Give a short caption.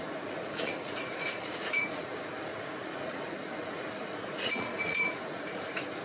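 Wooden chopsticks and ceramic bowls clinking and tapping as fried chicken wings are turned in seasoning.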